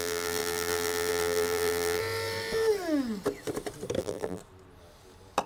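Electric coffee grinder motor running with a steady whirring hum for about three seconds, its pitch stepping up slightly just after two seconds in, then switched off and winding down in falling pitch. A few light clicks and clinks follow.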